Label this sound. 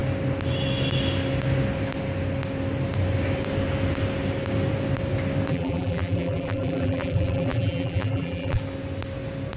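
laser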